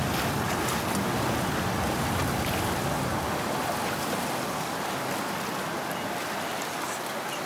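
Steady rushing noise of wind and water around a boat, slowly getting quieter.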